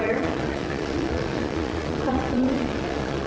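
Two short untranscribed sounds from a girl's voice, one right at the start and one about two and a half seconds in, over a steady faint hiss.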